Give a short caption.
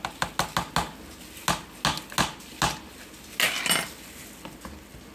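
Wooden stir stick knocking and clicking against a clear plastic tub while stirring titanium dioxide into melted glycerin soap.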